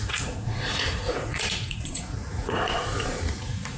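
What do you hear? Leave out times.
Small plastic 6 mm spacers clicking and tapping as fingers pick them up off a cutting mat.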